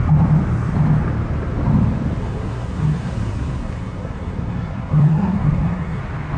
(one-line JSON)
{"title": "wermelskirchen, kreisstraße 3: unter autobahnbrücke - the city, the country & me: under a1 motorway bridge", "date": "2011-05-08 11:36:00", "description": "the city, the country & me: may 8, 2011", "latitude": "51.16", "longitude": "7.22", "altitude": "241", "timezone": "Europe/Berlin"}